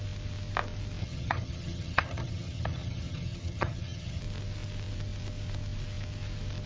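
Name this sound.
footsteps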